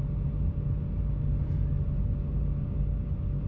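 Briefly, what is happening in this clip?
Volvo EC220 excavator's diesel engine running steadily, with a thin steady whine over the low drone.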